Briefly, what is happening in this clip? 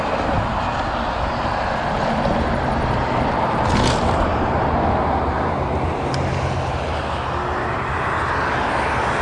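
Fezzari La Sal Peak mountain bike ridden down a rough dirt trail: a steady rush of wind on the handlebar camera's microphone mixed with tyre and frame rattle, and a few sharper knocks over bumps.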